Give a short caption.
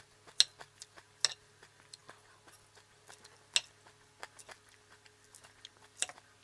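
Close-miked chewing and crunching of crisp lettuce salad and raw mini sweet peppers, with sharp crunches and clicks at irregular intervals over a faint steady hum.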